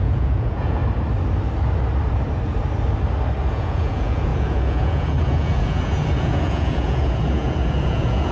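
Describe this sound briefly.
R160 New York City subway train running: a loud, steady low rumble of wheels on rail.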